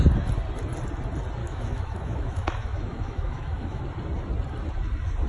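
Low rumble and uneven thumps from a handheld phone microphone carried while walking, with a single sharp click about two and a half seconds in.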